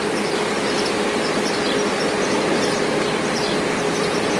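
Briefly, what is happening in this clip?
Farm machinery running: a steady engine drone with a held tone for most of the first two-thirds.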